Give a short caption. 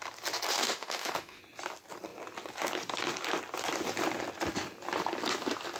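A plastic cookie packet crinkling as it is handled.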